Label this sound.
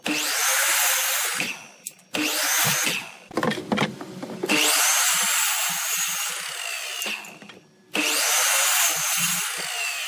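power saw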